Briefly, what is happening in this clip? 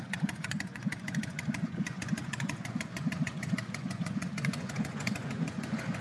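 Orange County Choppers custom chopper motorcycle engine running at idle through its exhaust with a steady pulsing beat.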